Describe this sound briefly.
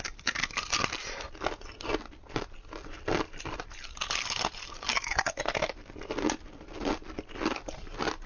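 Thin sheets of ice being bitten and chewed close to the microphone.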